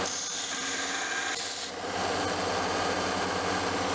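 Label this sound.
power tool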